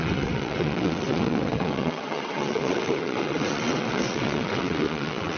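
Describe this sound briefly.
Stainless-steel new-generation passenger coaches of an INKA test train rolling past on the track, their wheels clicking over the rail joints.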